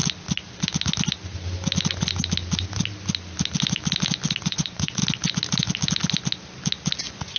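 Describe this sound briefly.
Rapid taps on a smartphone's on-screen keyboard as a post is typed.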